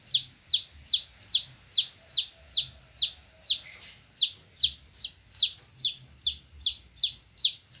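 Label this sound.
chick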